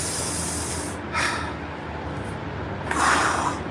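A man breathing audibly to calm himself: a long hiss of breath, then two short breaths, about one and a half seconds in and near the end.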